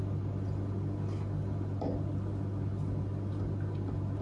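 A soft tap of a utensil against a steel mixing bowl about two seconds in, with a fainter one near the end, over a steady low hum; otherwise quiet.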